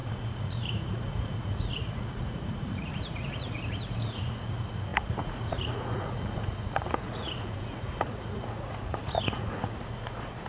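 A bird calling over and over, short falling chirps about once a second, faint, over a low steady hum, with a few sharp clicks in between.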